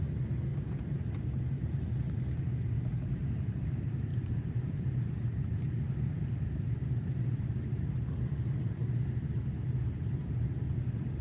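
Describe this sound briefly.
Steady low drone of a jet airliner's engines and rushing airflow, heard inside the passenger cabin during the descent.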